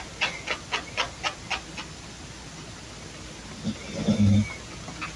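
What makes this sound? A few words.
marker pen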